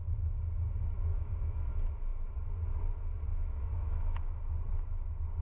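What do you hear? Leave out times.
Steady low rumble of a Lancia Y hatchback's engine and tyres, heard from inside the cabin as the car laps a race circuit.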